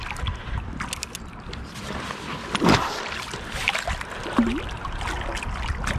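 Water splashing and sloshing as a hooked blue catfish thrashes at the surface beside a kayak, with low wind rumble on the microphone. One short, louder sound comes about two and a half seconds in.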